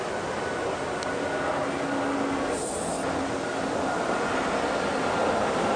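Steady roar of a jet airliner passing overhead, dense and even throughout, with a brief high hiss about two and a half seconds in.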